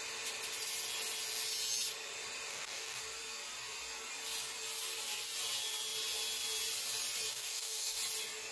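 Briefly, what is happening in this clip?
Cordless angle grinder with a thin 1 mm cut-off disc running at a steady whine, grinding the tip of a twist drill bit that a cordless drill spins against it. The grinding hiss swells several times as the disc bears on the bit, with the drill's motor whirring in the same stretches.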